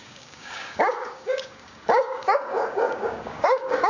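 A dog barking in a quick series of short, sharp barks, about nine in all, the first about a second in and the rest coming close together.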